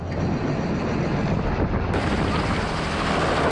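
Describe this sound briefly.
Helicopter in low flight heard from its open side door: loud, steady rotor and engine noise.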